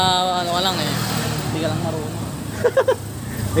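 Mostly voices: a long drawn-out call in the first second and a few short vocal sounds about three seconds in. Underneath runs a steady low engine hum.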